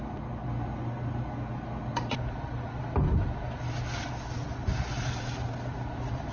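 Plastic bags worn over the hands crinkling and rustling as they knead and squeeze sujebi dough in a glass bowl. Two sharp clicks and a thump come before the crinkling starts, about two to three seconds in, over a low steady hum.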